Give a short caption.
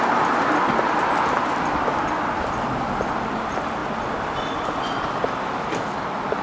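City road traffic: a steady hum of cars.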